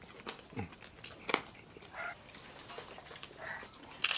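Close-miked eating of crispy deep-fried food: scattered wet chewing clicks and bites on fried chicken, with a loud crunch of crisp fried batter near the end.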